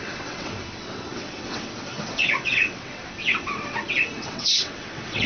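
Agitated pet budgerigar giving about six short, sharp chirps in an uneven run, the loudest a little before five seconds in.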